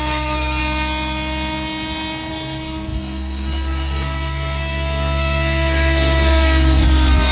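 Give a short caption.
Thunder Tiger Raptor E700 electric RC helicopter in flight: a steady whine from the motor and drivetrain with rotor noise, its pitch held even by the Spirit governor.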